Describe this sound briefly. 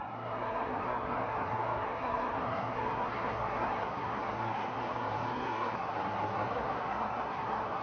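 Steady road traffic: a continuous rushing with a faint steady hum underneath.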